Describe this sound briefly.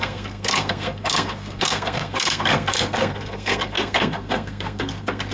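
Screwdriver turning a screw into a PC case's expansion-slot bracket: irregular metal clicks and scrapes as the screw catches in the case's crudely punched threads.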